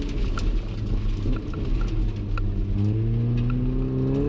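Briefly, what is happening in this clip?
The turbocharged 2.0-litre four-cylinder of a Stage 3+ MK7 Golf R, heard from inside the cabin under hard driving. Its note climbs and falls over and over as it accelerates, shifts and slows between turns, with a sharp pitch drop at each shift.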